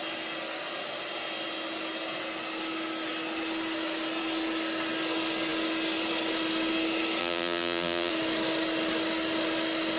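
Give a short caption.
Electric hand mixer's motor whining as its twin wire beaters whisk eggs and caster sugar in a steel bowl.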